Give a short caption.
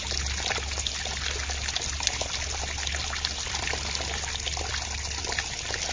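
Water pouring and trickling in a steady stream with fine spattering drops, laid on as a bath for a caged blue-crowned hanging parrot.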